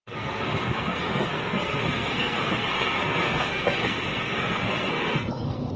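Express train running on the rails: a steady, loud rumble and rattle of the coaches. It cuts out for a moment just after the start and turns duller near the end.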